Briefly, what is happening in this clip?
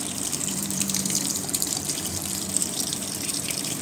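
Top-loading washing machine filling: water streams steadily from the inlet through the powder-filled detergent drawer and splashes onto the laundry in the drum. A steady low hum runs underneath.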